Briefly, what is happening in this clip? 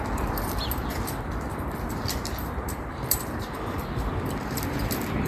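Scattered light clicks and jingling from two playing dogs, an Alaskan Malamute and an Australian Shepherd puppy: collar tags, leash hardware and claws on concrete pavers. Heard over a steady low background hiss.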